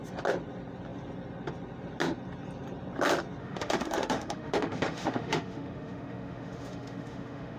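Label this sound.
makeup case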